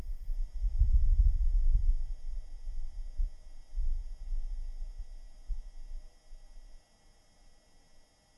Mars field recording (NASA)
Soundscape recording from the Perseverance rover, Feb. 20, 2021. Jezero Crater, Mars.
ambiant, field-recording, hum, machine, mars, nasa, space, whirring, wind